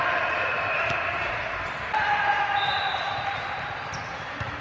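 Indoor volleyball play in a reverberant gym: a few sharp ball hits among high squeaks and players' voices.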